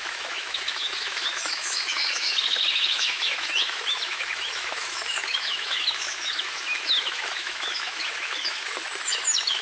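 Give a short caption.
Shallow water trickling and splashing over pebbles and low stone steps in a landscaped stream, a steady hiss, with birds chirping now and then.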